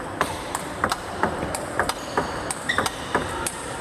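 Table tennis rally: the ball clicks sharply off the paddles and bounces on the table about two or three times a second. A paddle is faced with Sueke Phantom II Attack tacky Chinese rubber. Uneven extra clicks come from rallies at neighbouring tables.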